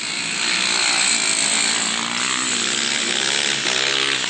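Racing quad (ATV) engines revving hard on a motocross track, the pitch rising and falling as the throttle opens and closes.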